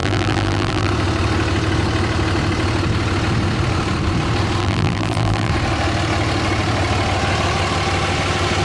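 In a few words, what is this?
diesel engine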